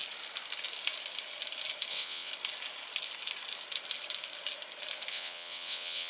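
Food sizzling in a pan on a lit stove burner: a steady, dense crackle of fine pops.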